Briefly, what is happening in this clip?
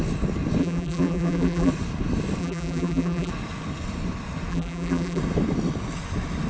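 Hattat 398 tractor's diesel engine running steadily under load while pulling a plough through fallow stubble.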